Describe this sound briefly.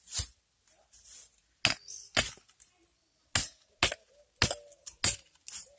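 Stone tool chopping into a thin green tree trunk.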